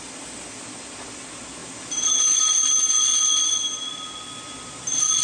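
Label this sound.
altar bell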